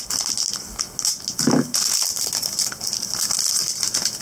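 Foil wrapper of a football trading-card pack being torn open and crinkled by hand: a dense, rapid crackle that thins out near the end.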